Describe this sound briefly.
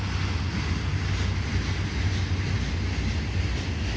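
Freight cars of a rail train, flatcars loaded with rail and maintenance-of-way cars, rolling past: a steady rumble of steel wheels on the track.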